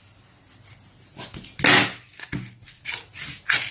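A kitchen knife cutting soft dough into pieces on a tabletop: one sharp knock about two seconds in, then a run of short, soft scraping strokes, a few a second.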